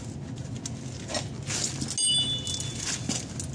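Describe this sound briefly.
Metal hand tools clinking and tapping against the car's front suspension parts.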